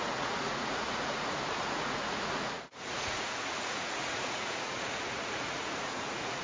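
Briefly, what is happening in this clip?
Waterfalls pouring over sandstone, a steady rush of falling water heard close to the microphone.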